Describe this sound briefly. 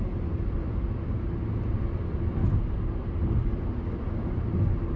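Car driving at a steady speed: continuous low road and engine rumble.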